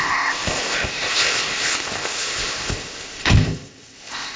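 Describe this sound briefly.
A few light clicks and knocks.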